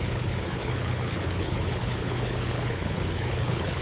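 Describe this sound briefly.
Avro Lancaster bomber's Rolls-Royce Merlin V12 piston engines running steadily on the ground during a static engine run.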